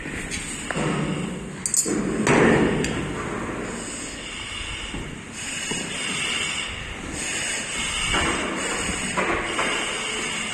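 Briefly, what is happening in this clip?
Knocks and thuds in a fire-damaged room.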